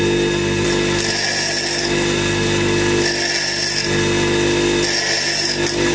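Bench grinder running steadily while a twist drill's point is pressed to the wheel three times, about two seconds apart, each contact adding a short high-pitched grinding noise. The sound cuts off suddenly just before the end.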